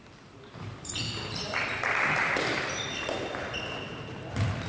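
Basketball shoes squeaking on a sports-hall court as players move, with a loud burst of shouting voices about two seconds in and the ball bouncing near the end.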